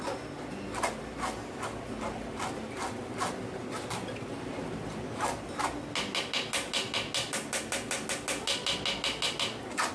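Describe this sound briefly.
Blended mosambi pulp being scraped and pressed around a plastic mesh strainer to push the juice through. The scraping strokes are irregular.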